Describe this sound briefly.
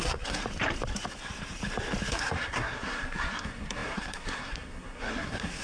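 Electric mountain bike clattering over a rocky dirt trail, with frequent knocks and rattles as the wheels hit stones and bumps. A heavy rumble of wind and ground noise runs under it, along with a faint steady whine.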